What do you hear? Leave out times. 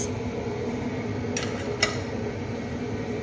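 Sliced ginger, onion and tomato tipped from a plate into a pot of boiled water on a gas stove, with a few short clinks of plate against pot. A steady humming drone runs underneath.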